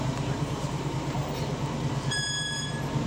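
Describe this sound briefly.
Tour tram's engine running with a steady low drone as it carries riders through the cave.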